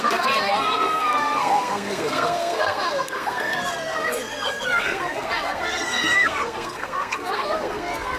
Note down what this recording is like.
A sweltering mid Summer afternoon at the beach. This recording was made while I simply walked the length of the beach, cutting through the middle of the crowd. On the left you will hear children near the beach's edge and those splashing around in the shallow water. On the right are even more crowds of children, creating a claustrophobic atmosphere with one single recording. Tascam DR-07, no real edits.